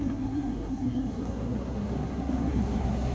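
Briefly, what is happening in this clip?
Level crossing barriers rising with a steady machine hum that sinks slowly in pitch.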